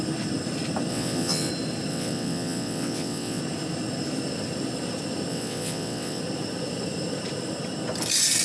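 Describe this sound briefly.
A few metal clinks as a hand-cranked mesh-drum coffee roaster is set on its stove.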